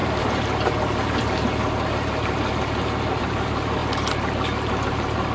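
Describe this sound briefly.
Engine of an old wooden fishing boat running steadily at cruising speed, a low even hum, with water rushing and trickling along the hull.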